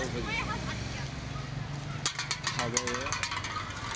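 People's voices talking over a steady low hum that stops about three seconds in, with a few sharp clicks a little past the middle.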